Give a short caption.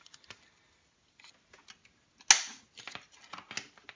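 Handling noise at a workbench: clicks and knocks of tools and an LED light's circuit board being set down and moved on a wooden desk.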